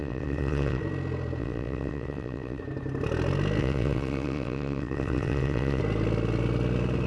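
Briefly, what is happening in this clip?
Small DC motors of a homemade toy tractor and its spinning saw-blade cutter running, with a high whine that wavers up and down in pitch over a low hum and a rattle.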